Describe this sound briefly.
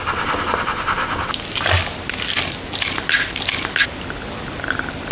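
Kitchen utensil sounds: a silicone spatula scraping and knocking against a stainless steel saucepan of thick acorn jelly, in scattered clicks and scrapes.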